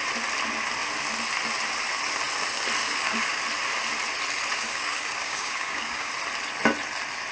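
Diced potatoes sizzling steadily in hot oil in a frying pan while being stirred and turned with a wooden spatula, as they start to brown and form a crust. A single knock about six and a half seconds in.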